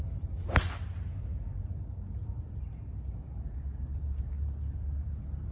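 A metal-headed golf club strikes a teed ball once about a second in: a sharp crack with a short ring. Faint high-pitched chirps follow later.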